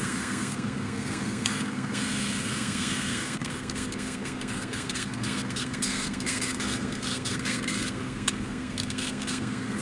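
Airbrush hissing as the darker paint mix is sprayed out of it to clear the cup. The hiss drops out briefly twice near the start, then flickers on and off.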